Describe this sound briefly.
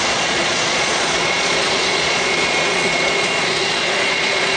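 Boeing 777's General Electric GE90 turbofans running at high thrust through the takeoff roll. The jet noise is loud and steady.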